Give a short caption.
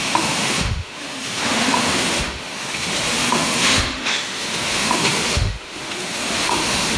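MG-HC double-wall paper cup making machine running in its steady cycle.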